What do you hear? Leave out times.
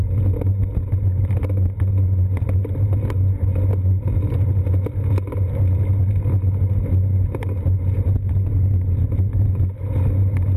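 Steady loud low rumble of wind and riding vibration on a seat-post-mounted GoPro Hero 2 while a bicycle rolls along a concrete sidewalk, with faint light knocks scattered through it.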